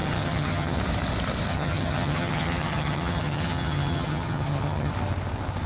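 Heavy rain pouring steadily, with the low hum of a vehicle engine running underneath, loudest a few seconds in.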